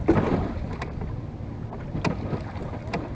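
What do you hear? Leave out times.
Water slapping and washing against the hull of a small wooden boat under way.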